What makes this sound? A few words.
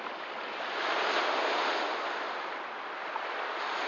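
lake waves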